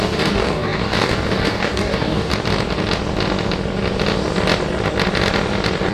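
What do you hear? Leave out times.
Starship SN10's three Raptor rocket engines burning during ascent: a steady, loud rocket rumble with a dense crackle running through it.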